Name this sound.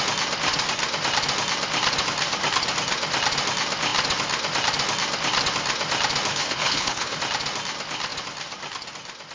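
machinery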